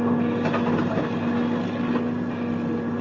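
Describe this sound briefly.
Diesel engine of a new John Deere machine running steadily with a constant hum.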